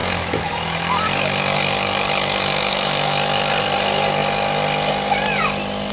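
Go-kart's small engine running steadily, its pitch stepping up twice early on and then holding, with a few short calls over it.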